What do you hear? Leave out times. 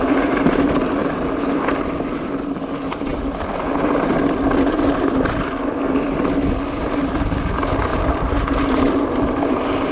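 Mountain bike descending a dirt and loose-gravel trail: knobby tyres rolling and crunching over the ground, with wind on the microphone and a steady hum from the bike throughout.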